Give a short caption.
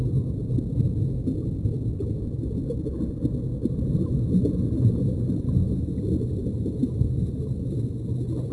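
Underwater ambience: a steady low rumble of moving water with faint scattered clicks.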